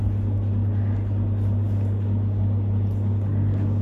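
Spinach-and-lentil vadas deep-frying in hot oil, a steady sizzle with faint crackles, over a louder constant low hum.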